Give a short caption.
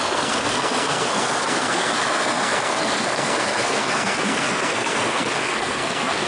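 Creek water rushing and babbling over rocks in a small cascade, a steady, fairly loud rush.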